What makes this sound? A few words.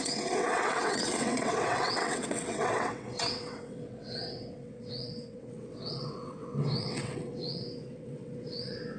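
bird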